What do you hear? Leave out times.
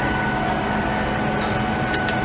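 Assembly-line factory ambience.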